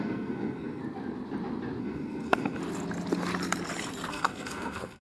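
Steady rush of a flowing stream, with scattered clicks and knocks from about two seconds in as the wearer of the camera moves about; the sound cuts off suddenly near the end.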